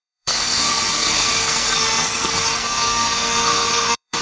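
WT130 handheld rotor-stator homogenizer running at speed with its dispersing shaft in a beaker of liquid, a steady high-speed motor whine with hiss. It starts about half a second in and cuts out for a moment near the end before carrying on.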